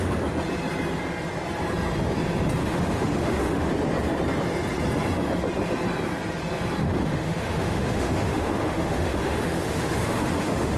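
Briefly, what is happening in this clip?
Covered grain hopper cars of a freight train rolling past close by.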